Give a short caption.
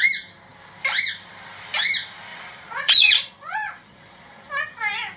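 Indian ringneck parakeets calling.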